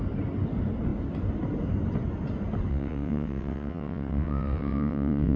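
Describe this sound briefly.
Uneven low rumbling background noise with a few faint clicks.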